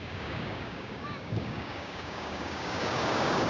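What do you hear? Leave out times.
Small waves breaking and washing up a sandy beach.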